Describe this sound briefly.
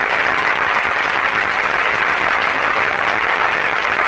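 Theatre audience applauding steadily, many hands clapping.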